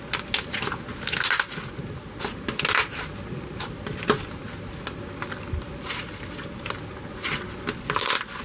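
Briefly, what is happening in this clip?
Thick glossy slime with soft clay mixed into it, being squished and kneaded by hand. It gives irregular crackly clicks and pops, with several louder pops scattered throughout.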